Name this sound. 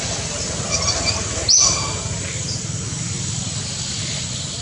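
bird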